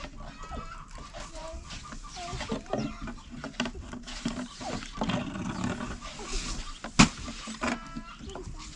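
Farm animals calling, with scattered small clicks and knocks and one sharp knock about six and a half seconds in.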